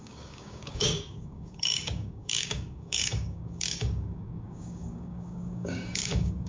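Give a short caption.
A hand-held spark plug socket wrench ratcheting as a new spark plug is tightened by hand into a motorcycle cylinder head.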